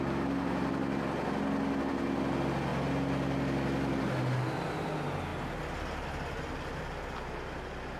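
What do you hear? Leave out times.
Heavy diesel engines running inside a metal shop building as farm machines are moved.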